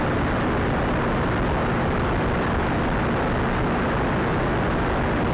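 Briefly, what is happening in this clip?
Motorcycle cruising at highway speed: a loud, steady rush of wind and road noise on the bike-mounted camera's microphone, with a faint steady engine drone underneath.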